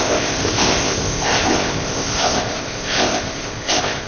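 FS Class 625 2-6-0 steam locomotive pulling away under steam, its exhaust chuffing in a steady beat of about three beats every two seconds, growing a little fainter as it draws off.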